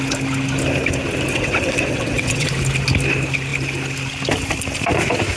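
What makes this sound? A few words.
footsteps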